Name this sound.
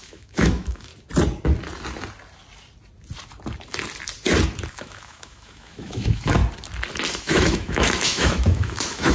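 slime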